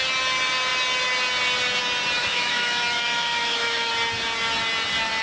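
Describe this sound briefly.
KTM X-Bow R's turbocharged 2.0 TFSI four-cylinder running loud and raspy on a rolling-road dyno, with a whine that falls slowly and steadily in pitch as the engine and rollers wind down.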